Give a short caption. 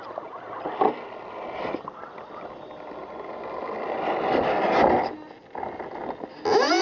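Electric motors and gears of Axial SCX10 radio-controlled rock crawlers whining up and down in pitch as they climb, with tyres and chassis knocking and scraping on rock.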